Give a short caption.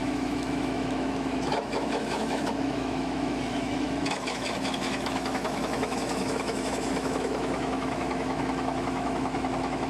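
Wheeled excavator running steadily while working a hydraulic mowing bucket through a water-filled ditch: a constant mechanical rattle over a steady hum.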